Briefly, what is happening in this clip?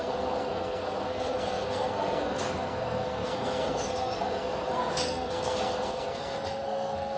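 Metal being machined.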